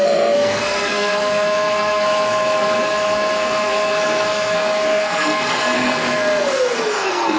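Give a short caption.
Power drain auger working a grease-clogged kitchen sink drain line, its cable rattling and clattering.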